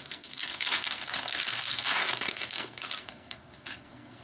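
Wrapper of a basketball trading-card pack crinkling in the hand for about three seconds, then stopping, with a few faint clicks after.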